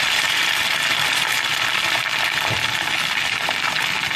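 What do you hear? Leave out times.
A spoon clinks several times against a ceramic bowl and glass jar.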